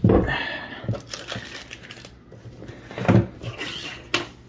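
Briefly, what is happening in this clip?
Hard plastic clicks and knocks as a plastic action-figure horse is pressed onto its plastic display base.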